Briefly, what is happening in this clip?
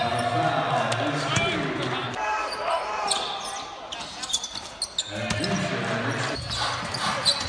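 Courtside sound of a basketball game in a sports hall: players' voices and shouts over a ball bouncing on the court.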